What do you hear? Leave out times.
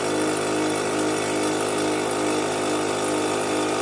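Fortress 5-gallon, 1.6 HP portable air compressor motor and pump running steadily as it fills the tank. Its pitch sinks slightly as the tank pressure climbs toward the 225 psi cut-off of its newly replaced pressure switch.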